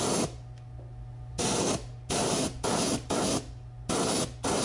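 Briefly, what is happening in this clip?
Airbrush spraying iridescent yellow paint onto a wooden lure in a light dusting coat.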